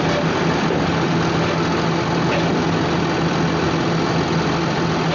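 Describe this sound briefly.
Farm tractor engine running steadily while compacting grass silage on the clamp.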